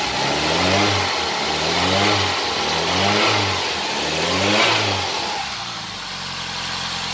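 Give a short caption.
Toyota 3S-GTE turbocharged four-cylinder engine running just after its first start in two years: it idles steadily.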